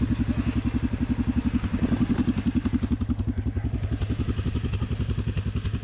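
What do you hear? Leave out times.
Kawasaki KFX 700 quad's V-twin engine running as it is ridden, its pitch rising and falling with the throttle.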